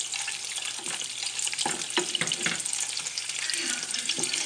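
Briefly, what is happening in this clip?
Eggs frying in hot oil in a nonstick pan: a steady crackling sizzle with many small spattering pops. Occasional knocks and scrapes come from a wooden spatula folding the eggs.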